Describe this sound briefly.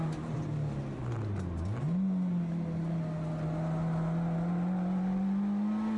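Renault Clio 2 RS's 2.0-litre four-cylinder engine running hard on a race track, heard from inside the cabin.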